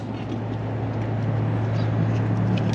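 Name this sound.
tools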